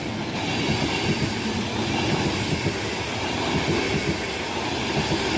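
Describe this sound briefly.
Electric-hauled Nightjet sleeper train approaching and passing close by without stopping.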